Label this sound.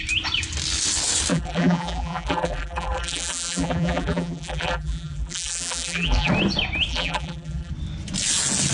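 bird, wire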